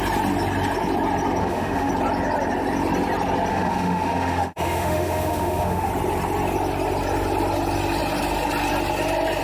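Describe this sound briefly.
Tractor-driven wheat thresher running steadily: the tractor engine drones and the belt-driven threshing drum whirs as wheat is fed through.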